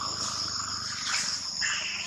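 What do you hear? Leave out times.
Steady, high-pitched insect chorus droning without a break, with scattered short clicks and rustles over it.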